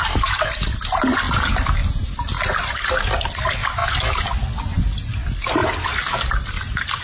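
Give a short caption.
Water splashing and sloshing in a sink basin as hands scoop water over a baby monkey and rub its wet fur, in a rapid, irregular run of small splashes.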